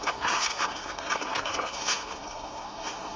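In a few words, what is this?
clicks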